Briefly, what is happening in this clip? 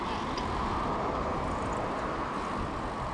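Steady road noise while riding a bicycle along a city street: wind rumbling on the microphone mixed with passing traffic.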